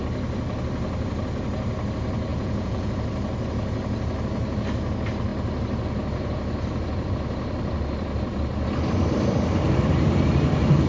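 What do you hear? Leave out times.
Caterpillar C13 diesel engine and ZF Ecomat automatic transmission of a NABI 40-SFW transit bus heard from the rear seats on board, running steadily.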